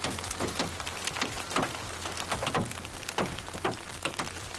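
Hailstorm: a steady hiss of falling hail and rain with many sharp, irregular knocks of hailstones striking.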